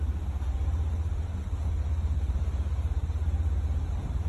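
A boat's engine running steadily with a low drone, under a constant hiss of wind and water.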